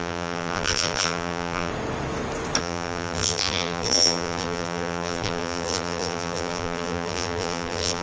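Small metal clicks and clinks of an adjustable wrench and a panel nut being worked loose from the timer module's control shaft. The loudest clink comes about four seconds in, followed by light handling ticks.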